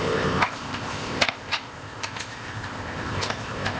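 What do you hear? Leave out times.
Metal spatulas and ladles scraping and clanking against large shallow woks as fried rice and fried kuey teow are stirred and tossed, with irregular sharp knocks over a steady background noise.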